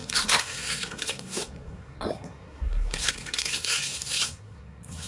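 Packaging crinkling and rustling in several bursts as a plastic-wrapped mini chopper is pulled from its cardboard box and handled in its clear plastic bag, with a low bump about two and a half seconds in.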